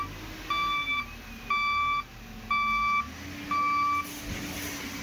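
Wheel loader's reversing alarm beeping five times, about once a second, over the loader's engine running, as the machine backs up.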